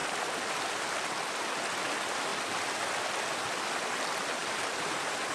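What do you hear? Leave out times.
Shallow rocky stream rushing and churning over stones: a steady, unbroken rush of water.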